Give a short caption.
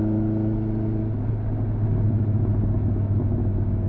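Honda CB1300's inline-four engine running under way.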